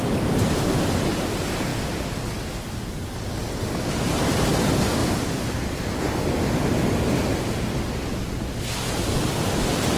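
Small waves breaking and washing up a sandy beach, the surf swelling about halfway through, with wind rumbling on the microphone.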